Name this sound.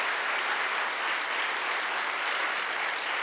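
applause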